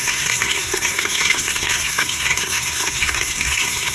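Panko-battered geoduck strips deep-frying in hot oil, a steady sizzle thick with small crackling pops.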